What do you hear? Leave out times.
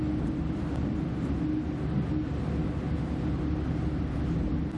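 Cabin noise inside a V/Line Vlocity diesel multiple unit under way: a steady low rumble and drone from the underfloor diesel engine and the running gear.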